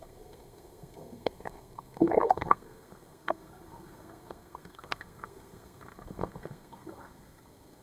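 Scattered splashes and gurgles of water as people swim through the cave's flooded passage, with a louder cluster of splashing about two seconds in and smaller ones later.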